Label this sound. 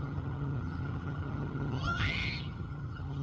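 baby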